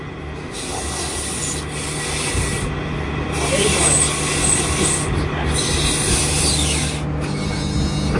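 Sandpaper rubbing against a brass-inlaid wooden bowl spinning on a belt-driven lathe, over the steady hum of the lathe's drive. The rubbing grows louder about two and a half seconds in as more pressure goes on.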